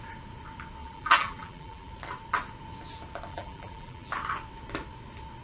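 Hollow plastic surprise-egg halves clicking and clacking together in a child's hands: a sharp click about a second in, the loudest, then several lighter clicks.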